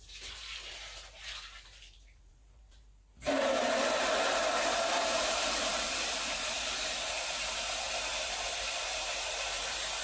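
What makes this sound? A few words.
water tap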